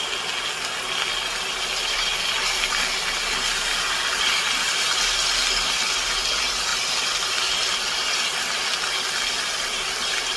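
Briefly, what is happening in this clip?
Thin-sliced pork belly sizzling steadily in a frying pan.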